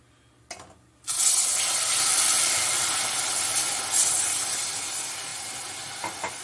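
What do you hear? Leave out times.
Water poured from a glass into a hot metal pan, hissing and sizzling into steam.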